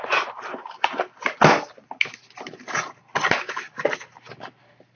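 A sealed cardboard hockey-card box being handled and opened on a desk: scraping and rustling of cardboard, with two sharp knocks, one under two seconds in and one about three and a half seconds in.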